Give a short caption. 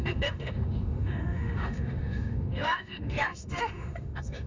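Steady low road and engine rumble inside a car's cabin at highway speed, with voices talking over it.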